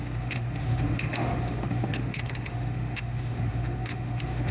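Metal hand tools clicking and clinking against a diesel injection pump as a fitting is worked by hand: irregular sharp clicks, a few in quick succession, over a steady low hum.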